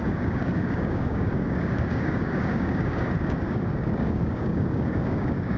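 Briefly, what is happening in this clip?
Ultralight trike's engine and pusher propeller running steadily in cruising flight, loud and even, mixed with wind rushing over the microphone.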